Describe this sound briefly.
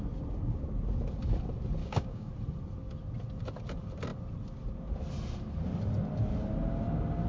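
Toyota Crown driving, heard from inside the cabin: a steady low road and engine rumble with a few faint clicks.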